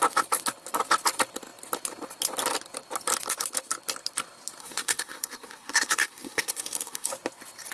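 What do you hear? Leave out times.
Oil filter can cutter scoring through a Fram oil filter's steel can as the filter is turned by hand.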